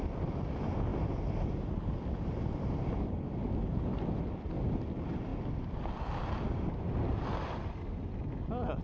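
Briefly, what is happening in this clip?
Wind buffeting a GoPro Hero3+ microphone while skiing fast down a groomed run, with skis running over the snow.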